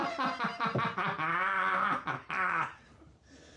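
A man laughing hard: a quick run of laugh bursts, then one long drawn-out laugh that dies away about two and a half seconds in.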